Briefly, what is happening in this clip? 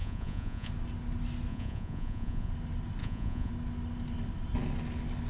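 Bench gas tap opened to a Bunsen burner.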